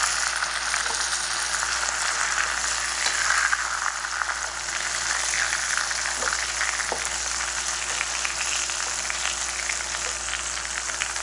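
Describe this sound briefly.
Chicken thigh pieces sizzling steadily as they fry in their own rendered fat in a stainless steel pan, with a wooden utensil scraping and tapping against the pan now and then.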